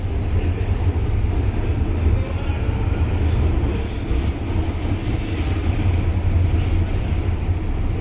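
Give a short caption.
Metro-Cammell M-Train electric multiple unit running, heard from inside the carriage: a steady low rumble of wheels and running gear.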